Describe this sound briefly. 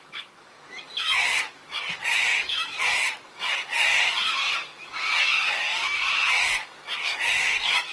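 A flock of sulphur-crested cockatoos screeching, several birds at once, squabbling as they feed.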